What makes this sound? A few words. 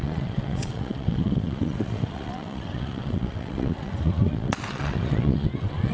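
starting gun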